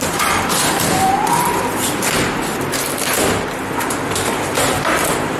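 Sharp knocks and snaps from a cardboard appliance carton and its plastic packing straps being handled and pulled at while it is opened, about seven of them at irregular intervals.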